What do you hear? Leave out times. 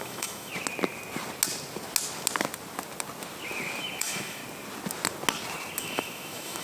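Small wood fire crackling in a hobo stove: irregular sharp pops and snaps, a dozen or so, several of them loud.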